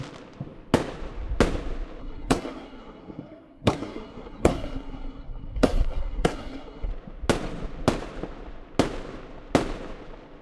Firework foreground
New year fireworks